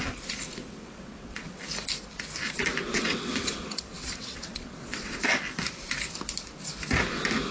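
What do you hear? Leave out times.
Knitting needles clicking and scraping against each other as stitches are worked, with the rustle of wool yarn.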